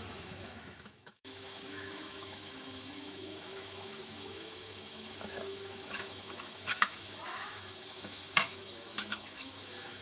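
Steel spoon stirring a wet masala batter in a steel bowl, with a few light clinks of spoon on bowl, over a steady hiss.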